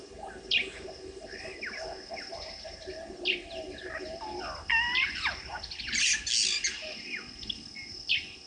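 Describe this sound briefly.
Several wild birds calling.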